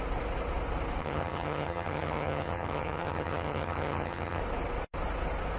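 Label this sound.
car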